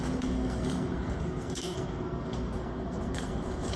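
Low steady room hum with a few faint ticks and taps from bitters bottles being handled and dashed over a glass mixing beaker.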